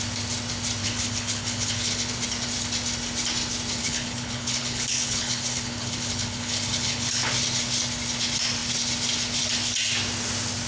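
Scattered light metallic clicks and ticks of hand tools working at the crankshaft pulley of a V6 engine on a stand, the sharpest about four and a half seconds in and again near the end, over a steady low electrical hum.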